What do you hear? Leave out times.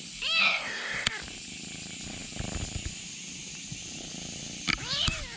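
Kitten meowing.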